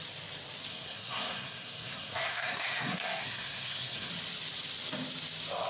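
Melted butter sizzling steadily in a frying pan, with a spatula stirring and scraping through it in a few short spells.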